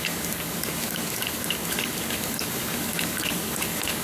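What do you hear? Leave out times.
Cat lapping water from a shallow dish.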